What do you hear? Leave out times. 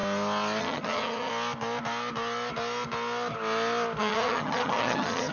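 A Mazda Miata's four-cylinder engine is held at high revs while the rear tyres spin and squeal through continuous donuts.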